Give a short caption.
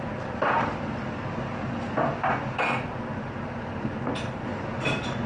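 Glass kitchenware clinking and knocking on a countertop: about eight short, separate knocks.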